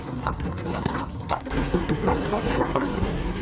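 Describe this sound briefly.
Wind buffeting the microphone with irregular flapping and knocking from a sailboat's sails and rigging as the boat turns through the wind.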